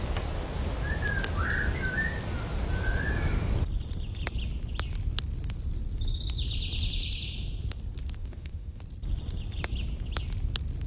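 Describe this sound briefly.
Birds chirping over a low rumble, with scattered crackling clicks from a campfire.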